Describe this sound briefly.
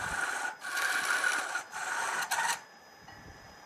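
A hand-held tool rasps and scrapes against a wooden blank spinning on a wood lathe, with a whine that wavers in pitch.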